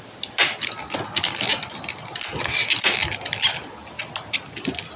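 Scattered faint clicks and crackles as a group of 18650 cells is pried out of an e-bike battery pack, the hot glue and cut nickel strip that hold it giving way. The sharpest crack comes a little after the middle.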